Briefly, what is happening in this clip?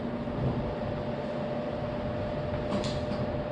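Electric arc welding on a steel trailer railing.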